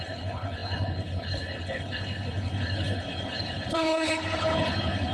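Bangladesh Railway diesel locomotive approaching with its engine running, the rumble growing slowly louder. About three and a half seconds in its horn sounds: a short loud blast, then held more quietly.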